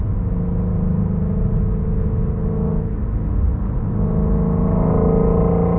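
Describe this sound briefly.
2016 Shelby Mustang GT350's 5.2-litre flat-plane-crank V8, heard from inside the cabin while cruising slowly on light throttle: a steady low engine drone over road rumble, rising and falling a little with the throttle.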